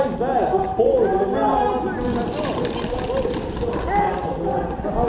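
Indistinct voices of several people talking over one another, with a brief rustle of noise about two seconds in.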